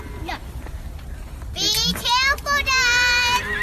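Young girls' high-pitched voices calling out and squealing, with one long held note about three seconds in.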